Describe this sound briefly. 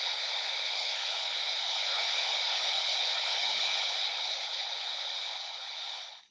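FM static hissing from a handheld radio's speaker, tuned to the FM band with no signal on its frequency.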